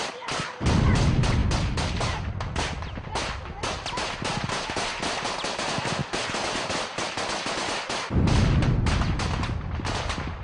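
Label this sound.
gunfire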